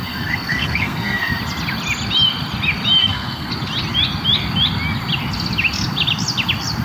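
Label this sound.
bird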